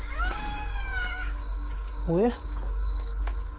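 A single long animal call, about a second long, rising at first and then held and fading slightly. Insects chirr steadily and faintly underneath.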